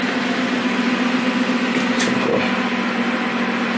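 Steady hum of a running video projector's cooling fan, an even whir with a low steady tone under it, and a faint click about two seconds in.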